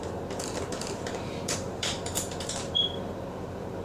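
A run of light clicks and taps from small hard objects being handled, the sharpest about two and three seconds in, the last one leaving a brief high ring.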